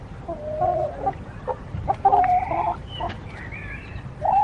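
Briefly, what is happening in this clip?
Chickens calling and clucking: a few drawn-out calls.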